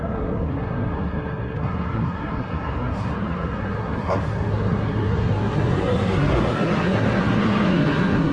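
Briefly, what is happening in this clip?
Heavy trucks and road traffic running.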